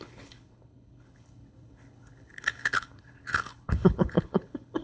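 Loud crunching as a person chews a crunchy falafel snack, made deliberately loud. A few crisp crunches come about two and a half seconds in, then a fast run of loud crunches from about four seconds in.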